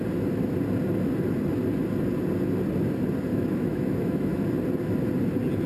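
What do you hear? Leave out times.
Ingersoll Rand SSR-EPE25U 25 hp rotary screw air compressor running, a loud steady machine noise with a constant hum-like tone.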